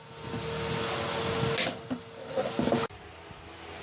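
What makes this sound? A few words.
nail gun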